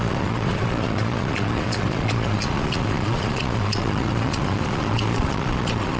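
Fingers mixing rice and curry on a steel plate: small irregular clicks and squishes of fingertips and rice against the metal, over a steady low hum.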